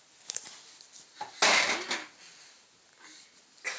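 Small wooden child's chair tipped over onto a carpeted floor, landing with one loud wooden clatter about one and a half seconds in, after a couple of light wooden knocks.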